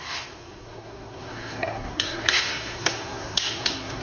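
Air hose quick-connect fitting being handled and coupled to an air tool: a few sharp clicks and short hisses of air over a steady low shop hum.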